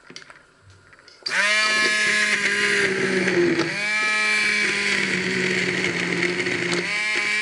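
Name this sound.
immersion blender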